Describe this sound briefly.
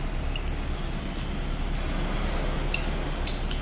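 Metal spoon and fork clinking and tapping against a ceramic plate during eating, in scattered sharp clinks.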